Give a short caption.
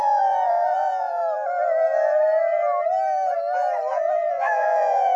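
Several Canadian Inuit sled dogs howling together, their overlapping howls wavering up and down in pitch without a break.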